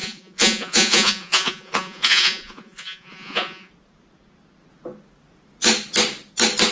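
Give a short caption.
Click-type torque wrench clicking again and again as the 2JZ's main bearing cap bolts are brought up to their final 60 ft-lb. The sharp clicks come in quick succession in two runs.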